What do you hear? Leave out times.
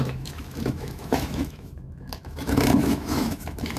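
Scissors cutting and scraping through packing tape along a cardboard box's seam, with tape tearing and cardboard rustling in irregular bursts as the flaps are pulled open.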